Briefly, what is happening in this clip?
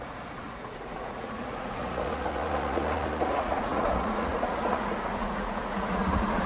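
Ford F-350 Super Duty pickup's engine running.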